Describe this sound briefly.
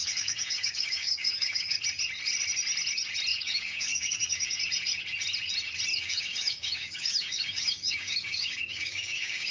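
Busy, continuous chirping and twittering of small birds.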